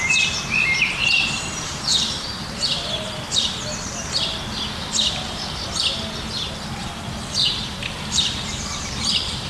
Platanias, Crete, at the graveyard
soundscape of Platanias from the top hill